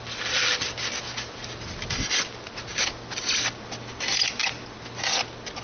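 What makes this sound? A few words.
knife cutting foam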